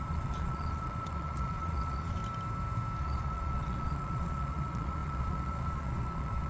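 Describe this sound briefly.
BioLite CampStove's small internal fan running steadily with a thin, even whine, blowing air into the newly lit fire, over a steady low rumble.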